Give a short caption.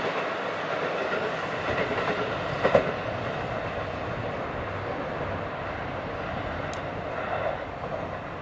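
JR Kyushu 811-series eight-car electric train passing on a curve, the wheels running over the rails with bouts of high squeal.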